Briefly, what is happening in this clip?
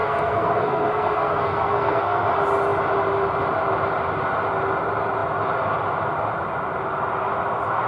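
Boeing 737-8 jet engines (CFM LEAP-1B turbofans) running as the airliner rolls past on the runway.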